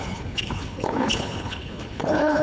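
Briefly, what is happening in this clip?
Tennis rally sounds on a hard court: several sharp racket-on-ball hits and short high shoe squeaks.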